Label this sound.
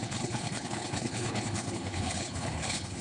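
car engine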